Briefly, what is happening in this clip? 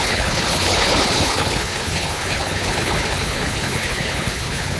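Sea waves breaking and washing over a rocky reef in a steady wash of surf, with wind rumbling on the microphone.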